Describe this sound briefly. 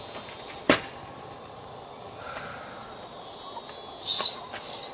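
Insects shrilling steadily in a dense high chorus.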